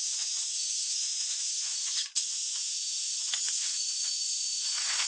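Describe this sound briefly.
Continuous abrasive scrubbing on metal as loose paint and rust are knocked off reel mower parts.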